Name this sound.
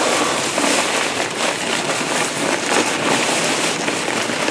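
tarp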